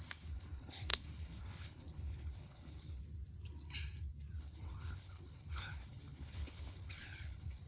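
Soft rustling and handling noises as fish and leaves are worked by hand in wet mud, with one sharp click about a second in. Under it runs a steady high insect whine.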